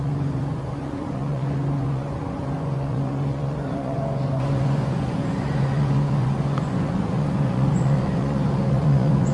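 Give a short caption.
A steady low mechanical hum, like a running motor or engine.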